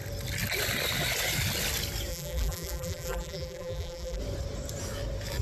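Water splashing for about a second, starting about half a second in, as a hooked fish is brought to the surface beside a kayak, over a steady low rumble.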